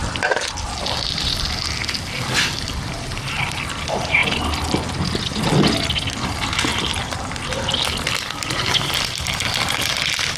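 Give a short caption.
Canned fish in tomato sauce simmering in a wok, the sauce bubbling and sizzling with a steady scatter of fine crackles. A few sharp knocks break in.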